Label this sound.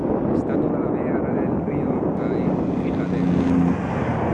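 road traffic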